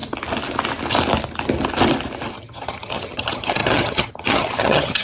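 Clear plastic zip-top bag crinkling in a run of irregular crackles as it is handled and pulled open.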